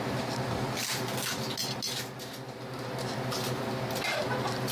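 A metal fork clinking and scraping on a plate of spaghetti, a few short clatters scattered through, over a steady low hum.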